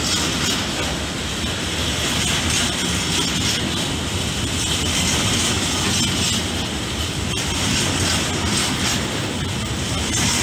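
Freight train of covered hopper wagons rolling past, a steady rumble of wheels on rail with clicks recurring throughout.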